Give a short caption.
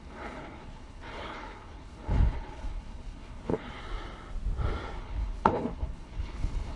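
Sharp knocks and clunks from work at an open truck engine bay.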